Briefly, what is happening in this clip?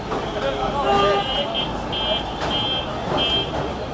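Busy street ambience: vehicle horns honking over traffic noise and people talking.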